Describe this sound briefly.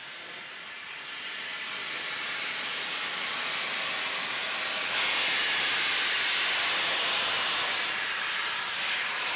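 A BR Standard Class 4MT 2-6-0 steam locomotive moves off with its cylinder drain cocks open, giving a loud steady hiss of steam.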